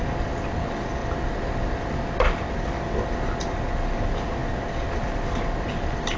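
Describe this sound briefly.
Paper burger wrapper being handled against a steady low hum.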